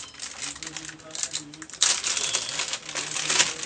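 Clear plastic bag crinkling as it is pulled open by hand to unwrap a small power adapter. The rustling becomes much louder about two seconds in.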